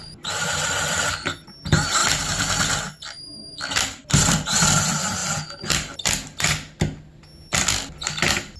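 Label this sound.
cordless drill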